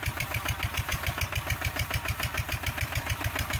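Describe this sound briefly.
Two-wheel walking tractor's single-cylinder diesel engine running steadily under load as it pulls a plow through wet paddy mud, its exhaust beating in a fast, even chug.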